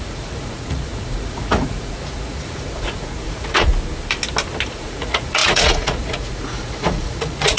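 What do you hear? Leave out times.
Irregular clicks, knocks and light clatter of a Dual 1228 turntable deck being handled by hand, turned over and seated back in its plinth.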